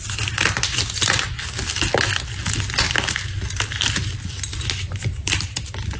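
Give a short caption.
Blocks of gym chalk being squeezed and crumbled in bare hands, with chunks and grit falling back onto a pile of broken chalk.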